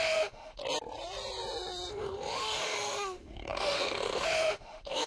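Domestic pig grunting in two similar bouts, each a drawn-out grunt followed by a few short sharp calls; it cuts off abruptly near the end.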